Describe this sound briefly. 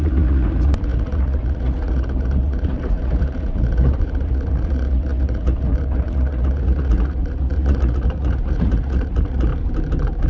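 Boat's outboard motor running under way with a steady rumble.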